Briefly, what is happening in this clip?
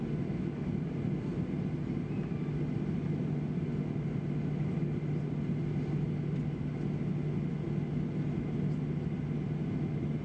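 Jet airliner cabin noise while taxiing.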